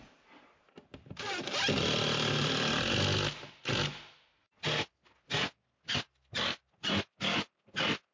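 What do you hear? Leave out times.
A laugh over loud handling noise.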